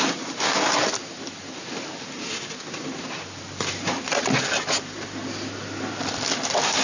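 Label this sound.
plastic packaging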